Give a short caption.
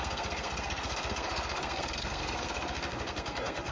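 David Brown 995 tractor's three-cylinder diesel engine idling with a rapid, even chugging.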